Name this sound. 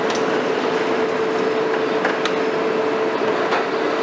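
excavator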